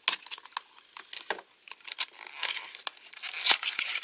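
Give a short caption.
Small cardboard blind box being prised open: a few sharp clicks and tearing as the tucked flap is worked loose.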